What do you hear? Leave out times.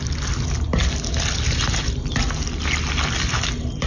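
Wet rice noodles, fish and dressing being tossed and mixed in a metal bowl, a sloppy, squelching sound. Several sharp clinks of the utensil against the bowl come through it.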